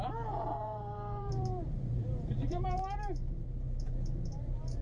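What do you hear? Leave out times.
Honda CRX engine idling steadily, heard from inside the cabin, with a person's voice rising and falling in short exclamations over it a few times.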